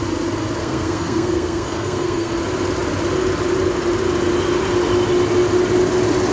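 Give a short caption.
EP07 electric locomotive pulling a passenger train out of the station: a low rumble that grows as the train gathers speed.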